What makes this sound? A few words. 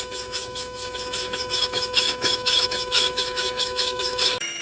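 wire brush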